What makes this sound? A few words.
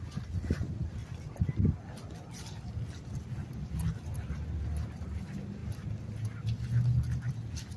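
footsteps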